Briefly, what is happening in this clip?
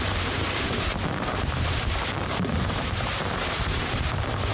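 Fireworks show with ground fountains and aerial shells.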